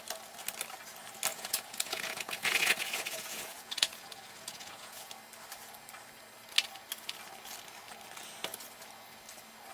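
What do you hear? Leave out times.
Plastic clicks, taps and knocks of laptop case parts, keyboard and panels being handled and snapped back into place, scattered irregularly.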